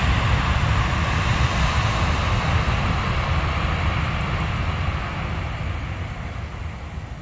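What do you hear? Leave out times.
Twin jet engines of a Citilink Airbus A320-family airliner on the runway, a steady roar with a deep rumble.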